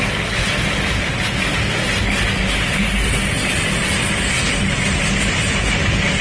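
Wooden cable car cabin travelling along its steel haul cable, with a steady mechanical running noise heard from inside the cabin.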